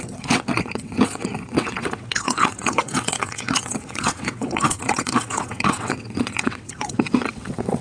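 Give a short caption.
Close-miked chewing of a crunchy dessert, with many small sharp crackles.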